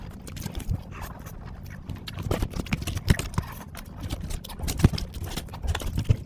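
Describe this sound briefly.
Close-miked eating of Maggi instant noodles: wet chewing with many irregular sharp mouth clicks and smacks.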